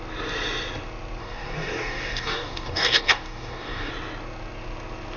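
Small plastic action-figure parts handled and pressed together, with a few light clicks near the middle and soft rubbing, over a steady low electrical hum.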